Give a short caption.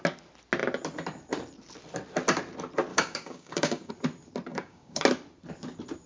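Irregular clicks, taps and knocks of a 1/4-inch nut driver and hands working on a Whirlpool Cabrio washer's plastic top console, backing out its screws and lifting the console cover.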